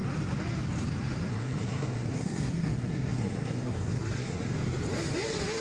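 A large group of sport motorcycles ("bullet bikes") running and revving as they ride past together, a loud, dense engine noise with many engine pitches rising and falling over one another.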